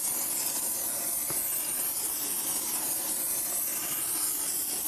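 Gas welding torch flame hissing steadily as it heats an aluminium Harley-Davidson panhead cylinder head.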